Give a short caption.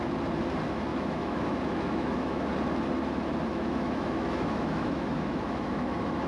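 Tractor-driven wheat thresher running steadily and loudly, with threshed grain pouring out of its outlet chute.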